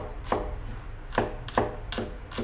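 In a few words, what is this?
knife chopping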